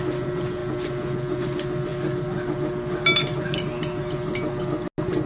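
Metal spoon clinking against a glass bowl as raw eggs are stirred, a run of light clinks starting about three seconds in.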